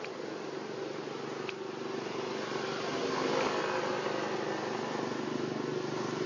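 A motor engine droning steadily, slowly growing louder to a peak about halfway through.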